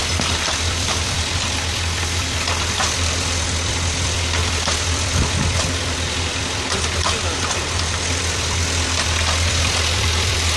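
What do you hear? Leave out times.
A tractor engine runs steadily, driving a Calderoni FPS55 in-row rotary cultivator through its cardan shaft as the tool tills dry soil.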